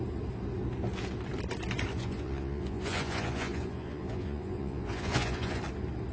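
Toy packaging rustling and crinkling in three short bursts as the toys are rummaged through in the box, over a steady low background hum.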